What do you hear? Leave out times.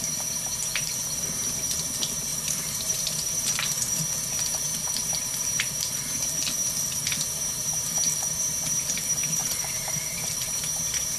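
Kitchen faucet running a thin, steady stream of water into the sink, with small irregular splashes where a cat drinks from the stream.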